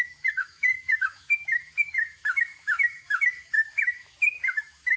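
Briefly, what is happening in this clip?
Caged yellow-vented bulbul (trucukan) singing a long, unbroken ropel.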